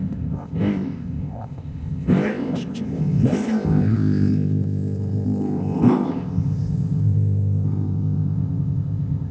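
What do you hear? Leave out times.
Modified cars' engines revving as they drive past one after another, the pitch rising and falling with each blip of the throttle.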